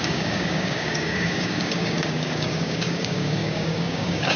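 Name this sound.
traffic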